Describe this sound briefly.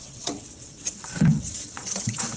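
Water running and dripping from a hot-water radiator's bleed valve into a plastic bucket as the radiator is bled of trapped air, because the zone is not circulating.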